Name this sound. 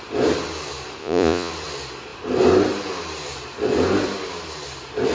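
dirt bike engine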